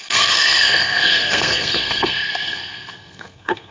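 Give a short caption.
Rock being worked at a workbench: scattered scrapes and knocks.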